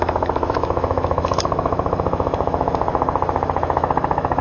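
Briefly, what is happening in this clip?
Light helicopter flying toward the listener.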